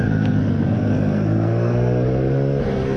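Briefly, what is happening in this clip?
Junior supermoto motorcycle engines at close range from on board the bike.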